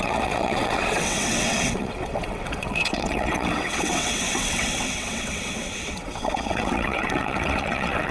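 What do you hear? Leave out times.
Scuba diver breathing through a regulator underwater: exhaled bubbles gurgling.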